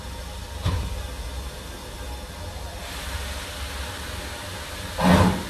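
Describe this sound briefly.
Class 2MT steam locomotive drifting slowly toward the listener with steam hissing over a low rumble.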